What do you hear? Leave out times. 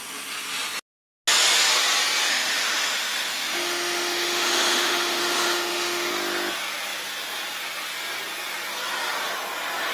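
Tefal Effectis GV6720 steam generator iron releasing steam in long hissing bursts, separated by a few sharp clicks.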